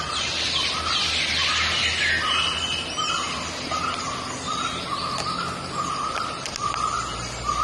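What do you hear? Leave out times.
Birds calling.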